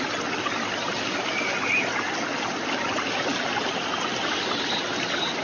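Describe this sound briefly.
River water flowing over rocks: a steady rush with trickling and splashing, even in level throughout.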